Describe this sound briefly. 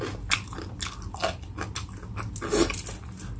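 Close-miked chewing and biting of crispy pata, deep-fried pork knuckle, with many sharp crunches and wet mouth clicks.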